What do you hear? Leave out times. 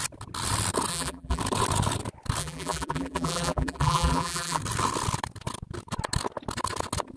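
Hacksaw blade sawing back and forth through the plastic casing of a USB wall charger, a steady rasping scrape broken by many short gaps.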